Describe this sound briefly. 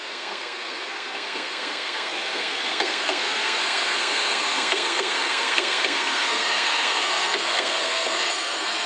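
Two-car KiHa 47 diesel railcar set passing slowly close by: diesel engine running and wheels rolling over the station track, with thin high wheel squeals.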